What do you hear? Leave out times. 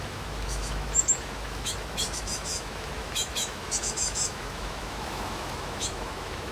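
Steady light rain in a backyard.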